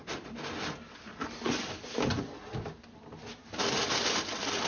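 Irregular rustling and light knocks, the handling noise of a sneaker being moved about, in bursts of varying loudness, louder around two seconds in and again from about four seconds in.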